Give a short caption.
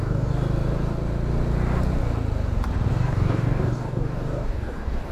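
Bajaj Dominar 400's single-cylinder engine running at low road speed.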